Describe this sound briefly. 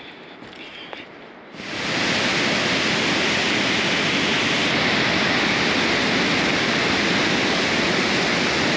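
Loud, steady rushing of a glacial river in white-water rapids.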